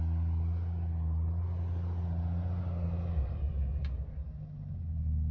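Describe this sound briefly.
A vehicle's engine running steadily at low speed as it creeps into a parking spot.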